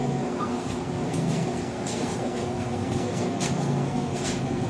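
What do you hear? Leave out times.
A steady electric hum, as of a small motor running.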